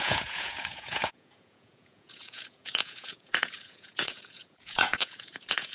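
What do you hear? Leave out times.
Cellophane wrappers of Lindor chocolate truffles crinkling as the truffles are handled and dropped into a clear plastic bowl. There are many sharp crackles and ticks of the twisted wrappers.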